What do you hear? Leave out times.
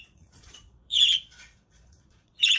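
Budgerigars giving about a dozen short, sharp chirps, spaced irregularly over the first two-thirds.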